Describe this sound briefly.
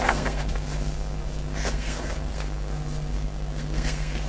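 Pages of a paperback comic book being turned by hand: several brief paper rustles and swishes, over a steady low electrical hum.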